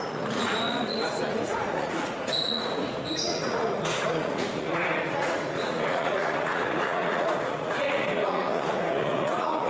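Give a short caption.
Celluloid-type table tennis balls clicking sharply off paddles and tables in rallies, many short hits scattered throughout, over a steady murmur of many voices in a large hall.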